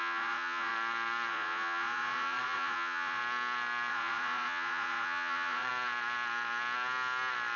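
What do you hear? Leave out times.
D-C Tornado Twin 5 cc boxer-twin model-aircraft glow engine being hand-started: four short bursts of firing as the propeller is flicked over.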